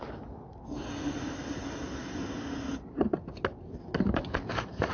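Potato gun being readied to fire: a steady hiss of gas going into the chamber, lasting about two seconds and stopping abruptly, then a run of sharp clicks and knocks.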